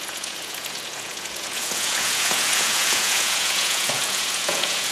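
Rice, chickpeas and spices sizzling as they toast in hot fat in a pan, the sizzle growing louder about two seconds in.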